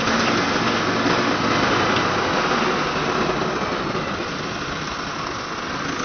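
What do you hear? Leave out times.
Truck driving along a road: a steady rush of road and wind noise with the engine running underneath, heard from the open cargo bed.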